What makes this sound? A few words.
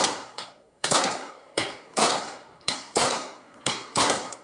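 cap gun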